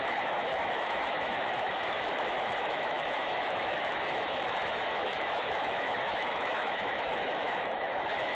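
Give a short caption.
Loud, steady rushing hiss with a faint high tone running through it, unbroken throughout.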